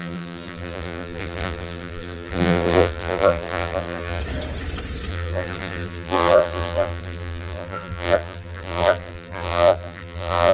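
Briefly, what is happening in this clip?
Kitchen knife chopping iceberg lettuce on a wooden cutting board.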